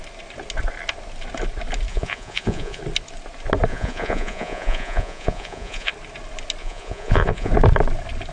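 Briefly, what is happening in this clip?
Underwater wave surge in shallow water, heard as a low rumble with many small clicks and crackles.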